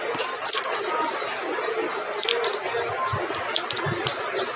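Steel spoon stirring ivy gourd and tomato fry in a kadai, knocking and scraping against the pan in a few light, separate clicks over a faint background hiss.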